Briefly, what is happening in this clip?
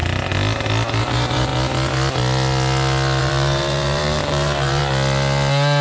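Gasoline chainsaw running at high revs, cutting into a coconut palm trunk; the engine note holds steady with small wavers in pitch.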